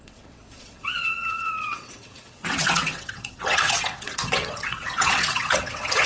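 Maine Coon kitten gives one long, high meow about a second in. From about two and a half seconds in, bath water splashes and sloshes in the tub as hands scoop it over the wet kitten.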